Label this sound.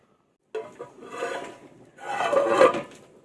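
pot lid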